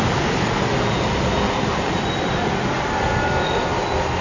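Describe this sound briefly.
Steady outdoor background noise: a continuous low rumble with an even hiss over it and a few faint, brief high tones.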